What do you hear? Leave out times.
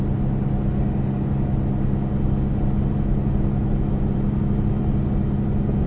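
Inside a moving MAN Lion's City A20 NL city bus: its diesel engine running steadily at cruise with a constant hum, over road and tyre rumble.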